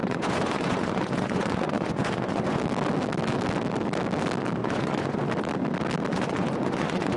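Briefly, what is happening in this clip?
Sea-Doo Speedster 200 twin-engine jet boat running flat out at full throttle, with loud, steady engine, jet-drive and rushing water noise and heavy wind buffeting on the microphone.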